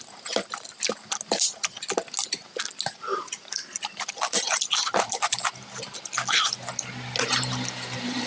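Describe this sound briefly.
Close-miked chewing and wet mouth clicks of a person eating rice and mutton curry by hand, with soft squishing as fingers mix the rice on a plate.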